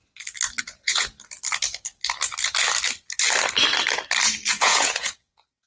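Foil booster-pack wrapper crinkling and rustling in quick irregular bursts as it is handled and opened, stopping about five seconds in.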